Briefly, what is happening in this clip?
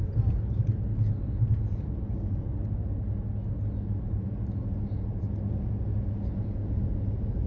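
Steady low road and engine rumble heard inside a car's cabin at highway speed. It grows louder and rougher.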